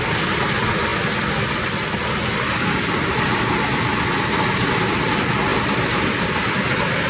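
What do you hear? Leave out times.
Rain falling steadily: a constant, even hiss.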